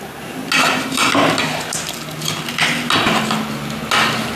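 A spoon clinking and scraping against a glass mixing bowl of puffed-rice bhel puri mixture as it is stirred: about seven sharp, irregular clicks.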